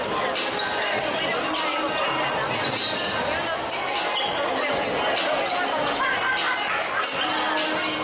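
Busy basketball hall with several games going at once: basketballs bouncing, sneakers squeaking on the court and many people talking over one another, a steady din without pauses.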